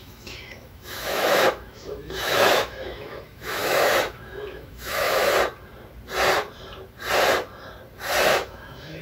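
Short puffs of breath blown by mouth onto wet acrylic paint, about eight in a row roughly a second apart, each a brief breathy rush: blowing out a bloom so the paint spreads open and the white underneath shows through.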